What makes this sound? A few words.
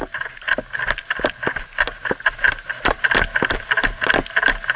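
footsteps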